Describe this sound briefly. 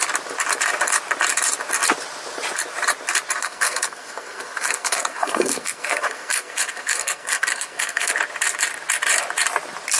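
Plastic toy candy dispenser's knob being turned over and over, with rapid irregular clicking and ratcheting, and coated chocolate candies clattering out of the chute onto a wooden table.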